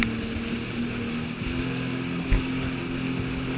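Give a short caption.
Jet ski engine running at speed, a steady drone that dips slightly and comes back up a few times as the throttle changes. A few sharp knocks break in.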